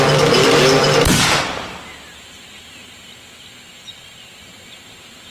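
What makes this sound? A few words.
bang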